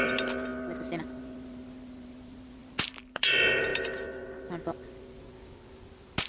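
.22 rimfire rifle shots, each followed about half a second later by the ringing clang of a hanging steel target plate being hit at 300 yards. Three clangs in all, the shots coming about three and a half seconds apart, each ring dying away slowly.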